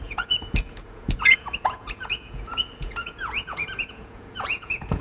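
Dry-erase marker squeaking on a whiteboard in a series of short strokes as words are written, with a few light knocks of the marker against the board.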